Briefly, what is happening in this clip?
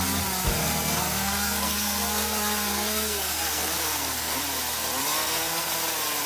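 A chainsaw running while carving, its engine pitch rising and falling as the throttle is worked.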